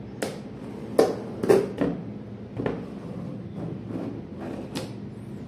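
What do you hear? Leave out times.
Cardboard sound-bar box being handled on a floor mat: about six sharp knocks and rubs of cardboard.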